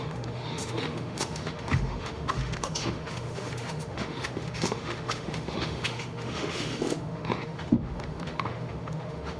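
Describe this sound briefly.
A person chewing and biting into breaded fried chicken wings close to the microphone, with many small crunches and clicks throughout.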